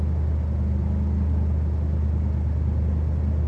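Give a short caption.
Hovercraft engine and fan running at a steady speed, a constant low hum with no change in pitch or loudness.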